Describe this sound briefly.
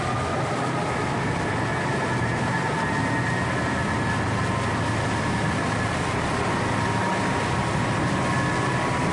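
Pilot boat's engines running loud and steady as it works close alongside a cruise ship, with a steady rush of noise and faint high whining tones on top.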